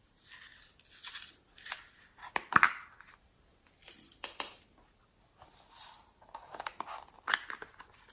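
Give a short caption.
Hands handling and opening small plastic containers and decorations: irregular clicks, taps and short scrapes of plastic cases and lids.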